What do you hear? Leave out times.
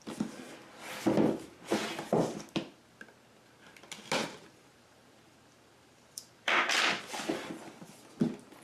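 Small knife slitting the tape seals on a cardboard box, with scrapes, clicks and thumps as the box is turned and handled on a wooden table.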